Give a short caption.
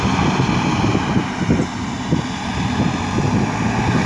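Diesel engine of a JCB 3DX backhoe loader working under load as it pushes and spreads loose soil with its front bucket, its note rising and falling with the throttle.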